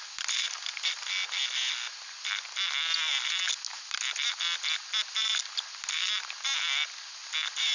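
Sewing machine stitching through layers of fabric in a series of short runs, starting and stopping every second or so.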